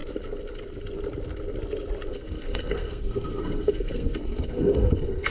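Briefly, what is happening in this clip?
Muffled underwater water noise heard through a submerged action camera, gurgling and steady.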